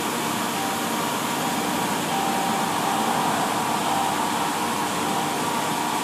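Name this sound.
background noise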